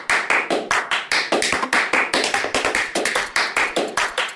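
A rapid, uneven series of sharp slapping hits, about five a second, varying in loudness.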